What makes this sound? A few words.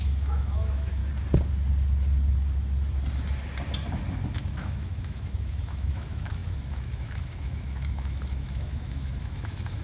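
garage door opener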